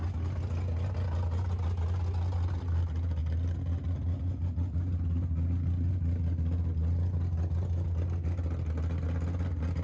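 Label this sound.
car engine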